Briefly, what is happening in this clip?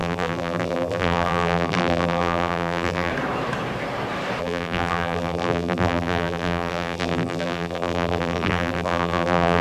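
Bowling centre din during tournament play: many people chattering, with bowling balls rolling and pins crashing at intervals on the lanes.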